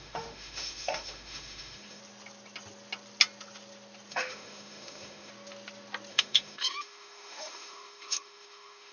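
Scattered light clicks and knocks as a bandsaw's metal rip fence, on a bar freshly lubricated with Boeshield T-9, is handled along with a rag and a can, over a faint steady hum.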